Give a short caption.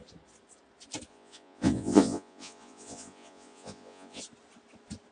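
Cardboard boxes being handled on a table: scattered taps, scrapes and rustles.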